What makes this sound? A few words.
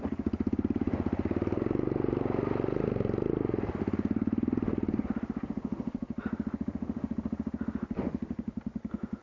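motorcycle engine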